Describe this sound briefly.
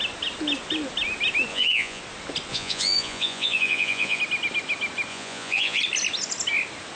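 Small birds chirping and twittering throughout, in quick runs of high repeated notes with now and then a higher sweeping call.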